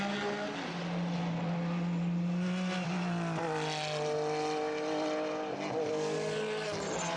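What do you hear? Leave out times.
Porsche 996 GT3 RSR's flat-six racing engine heard from trackside as the car laps, revs climbing and dropping repeatedly through upshifts, downshifts under braking and hard acceleration out of corners.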